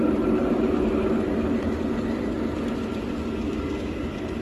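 Outdoor garden-scale model trains running on their track: a steady rumbling hum of wheels and motors that slowly fades.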